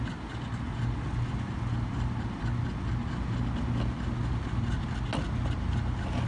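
Steady low mechanical hum like an engine idling, with one sharp click about five seconds in.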